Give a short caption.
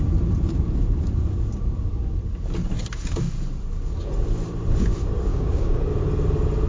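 Car cabin sound while driving: a steady low rumble of engine and road noise, with the engine note drifting up and down as the car changes speed.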